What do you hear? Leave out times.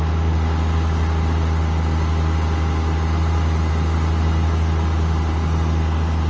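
Bobcat CT1025 compact tractor's diesel engine running at a steady speed while its backhoe attachment works, a constant low drone that doesn't change.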